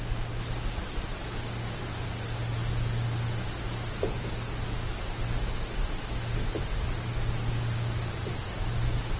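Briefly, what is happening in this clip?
Steady hiss with a low electrical hum: the background noise of the recording, with no speech.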